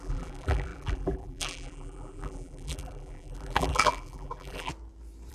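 Kitchen handling noise: scattered knocks and clinks of items and cookware being moved, with a louder clatter about four seconds in, over a faint steady hum.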